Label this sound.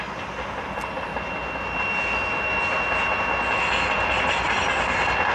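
freight train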